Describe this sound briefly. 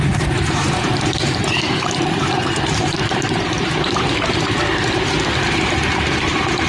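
Large pot of chicken biryani water and rice bubbling at a steady boil, with scattered small pops.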